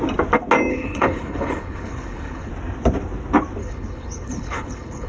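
Small clicks and taps from handling a starter motor's carbon brushes and brush holder while they are fitted: several in quick succession in the first second and a half, then a few scattered ones. Birds chirp faintly near the end.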